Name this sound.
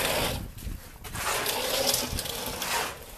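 plaster sprayer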